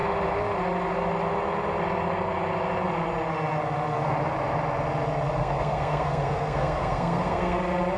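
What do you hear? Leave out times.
Hexacopter's brushless motors and propellers whining steadily in flight, the pitch wavering with throttle.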